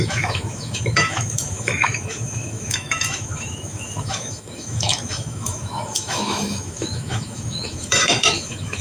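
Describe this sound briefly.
Eating sounds: chopsticks clicking against a glass bowl of instant noodles, with noodle slurping and chewing between the clicks.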